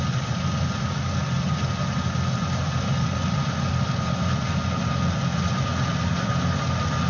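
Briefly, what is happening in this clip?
Kubota combine harvester's diesel engine running steadily as the machine cuts rice, a dense drone with a thin steady whine above it, growing gradually louder as it comes closer.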